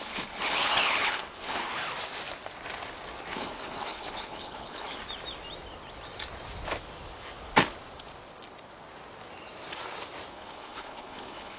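Nylon hammock fabric and its sleeve rustling and swishing as the hammock is bundled and stuffed into a bag, with one sharp click a little past the middle. A bird trills briefly and faintly about four seconds in.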